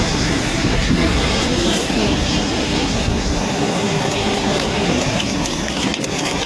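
Wind rumbling on the microphone over beach surf, while a perforated metal sand scoop is pushed into the sand. In the last couple of seconds, a quick run of sharp clicks as sand and pebbles rattle in the shaken scoop.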